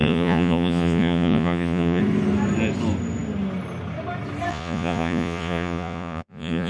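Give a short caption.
Running noise inside a moving city bus: a steady engine and road drone.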